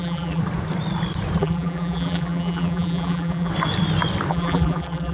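Steady low hum of a boat's engine idling among ice floes, with seabirds giving short high cries that slide down in pitch, several in a row, and a few scattered sharp clicks.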